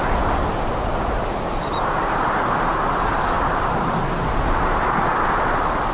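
Wind rustling through tree foliage, rising and easing in slow swells over a low rumble.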